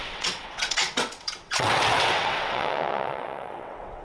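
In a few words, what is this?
rifle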